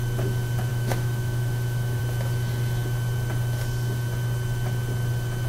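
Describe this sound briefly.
Steady low electrical hum with a faint high steady whine above it, and a few faint clicks.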